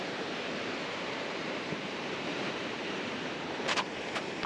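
Steady wash of surf breaking and rolling onto the beach, with wind on the microphone. A few short, sharp clicks come close together about four seconds in.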